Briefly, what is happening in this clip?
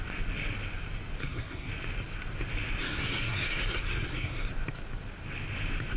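Downhill mountain bike running down a rough dirt and gravel trail: tyres rolling over stones and the bike rattling with frequent knocks, and wind on the camera microphone.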